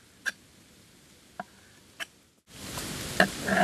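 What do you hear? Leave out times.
About a dozen sharp clicks and knocks, spaced irregularly.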